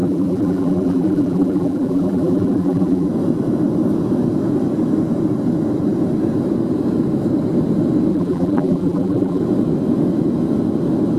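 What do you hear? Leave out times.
Steady cabin noise inside a Boeing 737-800 in flight: an even, low-pitched drone from its CFM56 jet engines and the airflow over the fuselage, heard through the cabin wall.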